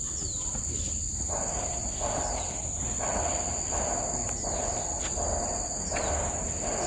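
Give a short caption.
Steady high-pitched insect chorus.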